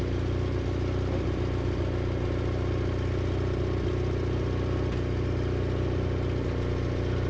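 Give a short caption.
Case 1816C skid steer's gasoline engine running steadily on half choke, which keeps it from stalling.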